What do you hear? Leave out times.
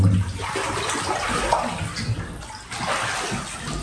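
Salt water in a flotation pod splashing and sloshing as a hand scoops it up and lets it pour back.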